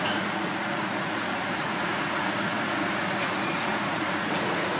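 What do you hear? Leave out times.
A steady rushing noise like a kitchen ventilation fan.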